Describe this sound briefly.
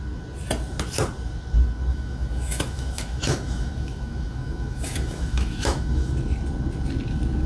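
Playing cards of a mini tarot deck being flipped through one at a time in the hand, each card slid off the pack with a quiet snap. The snaps come irregularly, sometimes two or three in quick succession.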